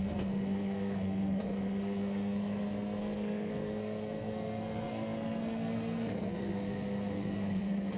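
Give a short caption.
Race car engines heard from inside the cockpit, running hard and fairly steadily at high revs.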